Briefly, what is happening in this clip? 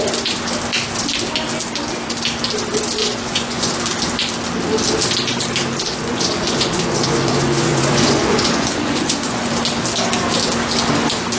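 Steady rain falling on a swimming pool and patio, with many close drips splashing, over a steady low hum.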